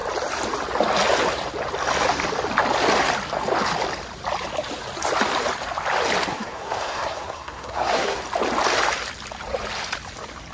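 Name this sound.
water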